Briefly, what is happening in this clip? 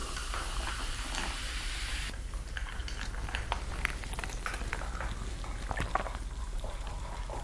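Close-miked liquid and food sounds.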